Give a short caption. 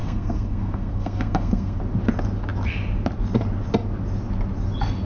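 Plastic container handled, tipped and shaken, with sauce and seafood pieces dropping onto a plastic-covered table: a run of light knocks and wet clicks over a steady low hum.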